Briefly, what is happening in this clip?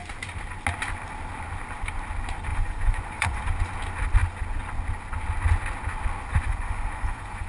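Mountain bike riding over a rough dirt track: a steady low rumble from the tyres and frame.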